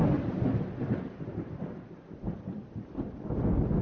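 Thunder with rain: a loud, low, noisy rumble that comes in suddenly right at the start, then rises and falls unevenly, swelling again near the end.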